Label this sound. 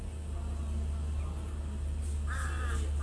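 crow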